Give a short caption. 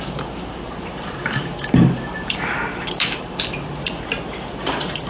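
A fork and fingers clicking against a ceramic plate during eating, in scattered light ticks.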